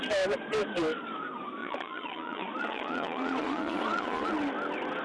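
Police car siren: a slow falling wail, then about halfway through a fast yelp of rising-and-falling whoops, about three a second, over steady road and tyre noise.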